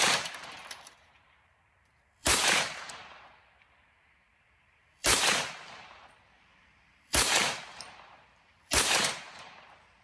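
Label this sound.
rifle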